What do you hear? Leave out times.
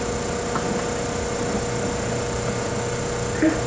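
Steady electrical hum.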